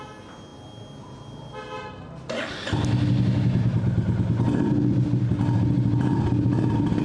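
Royal Enfield Hunter 350 single-cylinder engine being started: a couple of brief cranking whirs, then it catches about two and a half seconds in and settles into a steady idle. It runs through an aftermarket three-mesh 'Indori' silencer with the old-style Bullet beat, a sound the owner finds good.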